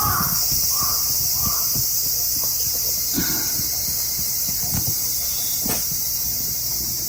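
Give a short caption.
A steady, high-pitched insect chorus.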